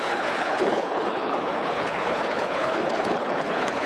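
Arena crowd shouting and chattering steadily at a lucha libre match. A brief louder moment about a second in comes as a wrestler is slammed onto the ring mat.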